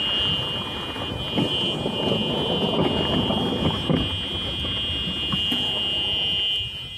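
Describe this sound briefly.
Electric golf cart driving under power: a steady high-pitched whine from the 48-volt drive motor and its new motor controller, over rolling and rattling noise with a few knocks.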